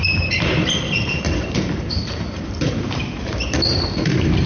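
Handballs bouncing on a sports hall floor and slapping into players' hands, a string of sharp impacts, with short high squeaks of shoes on the floor between them.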